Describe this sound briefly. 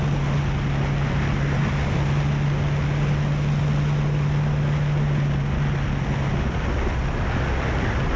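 Honda CB300F's single-cylinder engine running under way, with wind rushing over the microphone.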